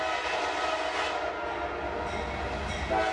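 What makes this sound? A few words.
freight train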